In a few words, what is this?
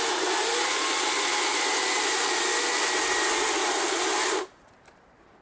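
chainsaw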